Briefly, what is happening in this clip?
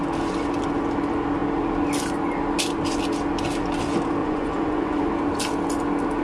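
Steel ladle clicking and scraping against an aluminium pressure-cooker pot as soaked raw rice is spooned into simmering moong dal, a handful of short sharp strokes over a steady hum from the induction hob.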